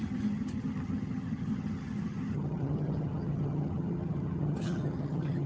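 Airliner cabin noise: a steady low rumble that changes character about two and a half seconds in, with a few faint light ticks near the end.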